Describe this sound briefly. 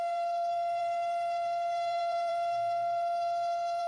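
STH-10 siren sounding the Alert signal: one loud, steady tone held at constant pitch.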